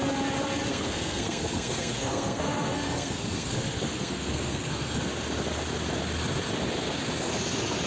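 Wind buffeting the microphone over a steady rumble of highway traffic, with two brief horn tones near the start and about two seconds in.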